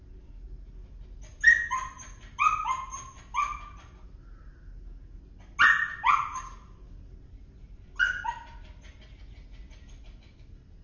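Small white spitz-type dog barking in three short bouts: a quick run of four high barks, then two, then two more, each bark dropping in pitch.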